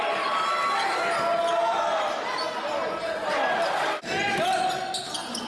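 Basketballs bouncing on a gym floor amid players' shouting voices, echoing in a large hall, with a brief sharp drop in the sound about four seconds in.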